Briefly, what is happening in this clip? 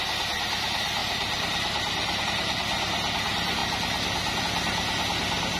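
Homemade band sawmill running steadily, its big belt-driven wheel spinning and the blade sawing through a log: a constant mechanical drone with a high whine.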